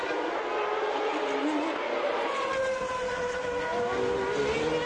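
Formula 1 car engines running at high revs on the circuit, several pitches sliding slowly up and down as cars pass and change speed, over a continuous background din.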